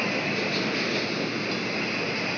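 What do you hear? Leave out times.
Double-stack intermodal freight train rolling past.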